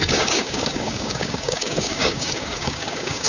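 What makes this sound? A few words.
stir stick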